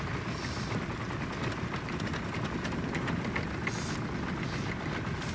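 Steady wind rumble buffeting the microphone, with a few faint ticks heard through it.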